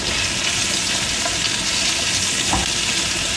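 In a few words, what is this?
frying pan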